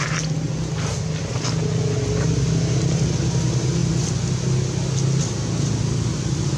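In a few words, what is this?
engine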